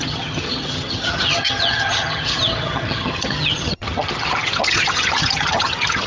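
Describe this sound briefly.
Hand peelers scraping the skins off green bananas, many short quick scrapes and clicks, with chickens clucking in the background.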